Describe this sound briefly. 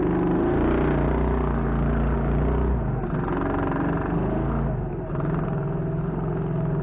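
A buggy's 50cc Cub-type single-cylinder four-stroke engine running under throttle while driving.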